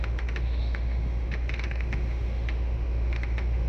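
Boat engine running steadily as a low hum, with irregular clusters of sharp clicks and rattles over it.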